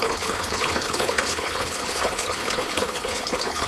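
Hibiscus (sorrel) drink poured from a plastic jug through a fine mesh sieve into a plastic bowl: a steady, soft trickle of liquid.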